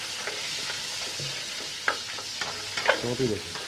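Freshly added cut onions sizzling in hot sunflower oil in a nonstick wok, stirred with a wooden spatula that scrapes and taps against the pan a few times.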